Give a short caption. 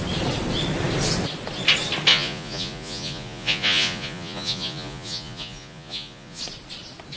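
Small birds chirping in short, scattered calls over a soft outdoor ambience.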